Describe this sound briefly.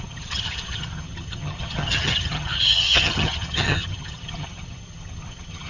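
Shallow river water sloshing and splashing around a wader's legs as a landed striped bass is grabbed by hand and flops in the water.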